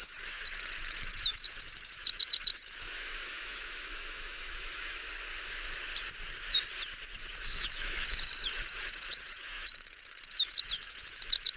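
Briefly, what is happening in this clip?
Pacific wren singing: a high-pitched, fast jumble of rapid trills in two long bouts separated by a short pause, over steady background hiss.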